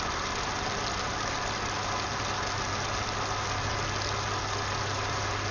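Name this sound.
hum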